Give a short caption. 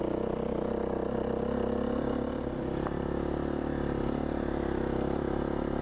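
KTM enduro dirt bike engine running under load.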